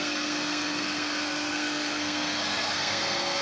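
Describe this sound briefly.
CNC router cutting a board, its spindle running with the dust-extraction blower.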